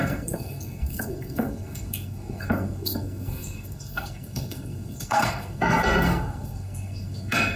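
A metal spoon scraping and knocking against a wok as a wet cod and vegetable mixture is scooped out and dropped into a glass baking dish. The strokes are scattered and separate, with a louder, longer scrape about five and a half seconds in.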